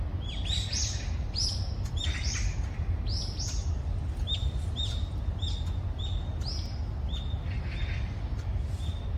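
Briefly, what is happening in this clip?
Several wild birds chirping and calling in the trees, in clusters of quick high notes.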